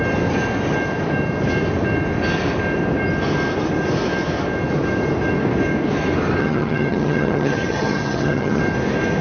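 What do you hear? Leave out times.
Covered grain hopper cars of a freight train rolling past close by: a steady rumble of steel wheels on rail with irregular clacks, and a steady high metallic squeal from the running gear.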